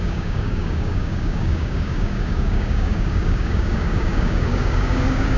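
Steady road traffic noise, a low rumble of city vehicles. A vehicle engine's hum comes up and rises slightly in pitch near the end.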